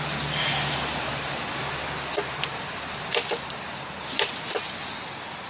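Sharp metallic clicks of a Henry AR-7 .22 survival rifle's action being worked by hand, about seven, some in quick pairs, as a misfed round is cleared.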